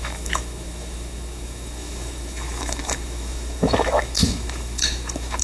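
Close-miked mouth sounds of a person tasting white wine: sipping, swallowing and small wet clicks of the mouth. About four seconds in, a few sharp clicks come, the sharpest as the wine glass is set down on the table. A short voiced sound follows near the end.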